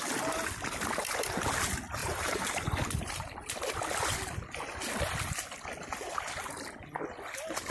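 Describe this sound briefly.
Shallow brook running over a bed of stones and gravel, a steady rushing noise.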